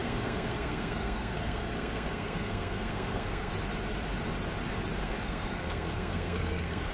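Mitsubishi Canter dump truck's turbo-diesel engine running hard under a full load up a muddy track, a steady low drone mixed with broad rushing noise. A few faint clicks come about six seconds in.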